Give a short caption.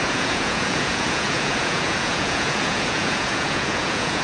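Steady rush of river water pouring over and below a waterfall, an even wash of noise that does not change.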